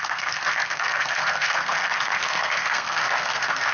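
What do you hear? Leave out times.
Audience applauding steadily, many hands clapping in an even, dense stream.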